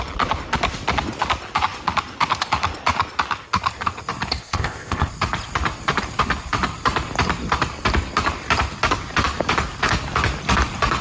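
Hooves of a Missouri Fox Trotter gelding striking pavement as it is ridden, a quick, even train of hoofbeats, a little softer partway through.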